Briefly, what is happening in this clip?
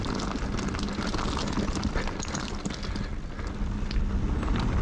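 Mountain bike riding fast downhill over loose shale gravel and dirt: tyres crunching on stones and wind buffeting the camera microphone, with frequent clicks and rattles throughout.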